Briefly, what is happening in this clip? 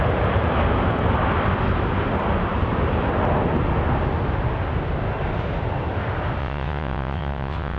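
Jet airliner engines at takeoff thrust.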